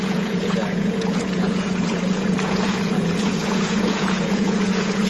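A small boat's motor idling with a steady low hum, over a hiss of wind and water.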